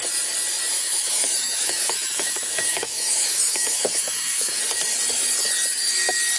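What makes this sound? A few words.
drill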